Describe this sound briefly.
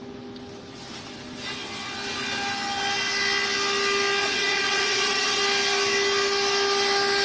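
Veneer sawdust mill (wood crusher) running with a steady whine while veneer strips fed in on its conveyor are ground into sawdust.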